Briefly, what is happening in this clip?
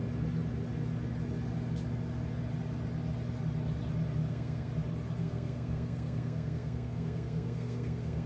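Steady, even hum of a large reef aquarium's pumps running, with a low mechanical drone that holds a few constant tones.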